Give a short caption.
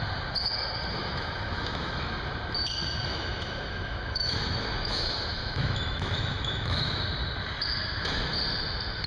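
Basketballs bouncing on a hardwood gym floor, many scattered thuds in a large hall, with voices in the background.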